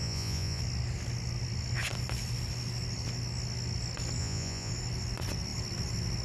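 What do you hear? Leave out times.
A steady high-pitched insect trill over a low steady hum, with a few faint clicks.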